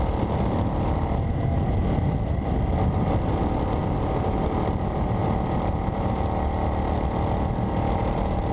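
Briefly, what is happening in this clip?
A car engine running with steady road noise while driving. The engine pitch drops and climbs again a few times, as with gear changes or easing off and speeding up.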